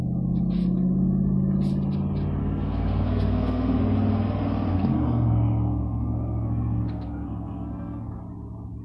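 A motor vehicle passing on a snowy street: a steady low engine note with a swell of tyre noise that builds, peaks about halfway through with the pitch dropping slightly, then fades away.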